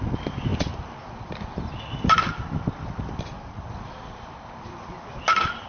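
Baseball bat hitting pitched balls twice, about three seconds apart. Each hit is a sharp crack with a brief metallic ring.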